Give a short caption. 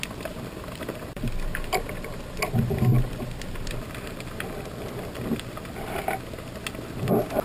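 Underwater sound picked up by a camera in its housing: a low muffled wash of water with scattered faint clicks and a few short, duller bumps.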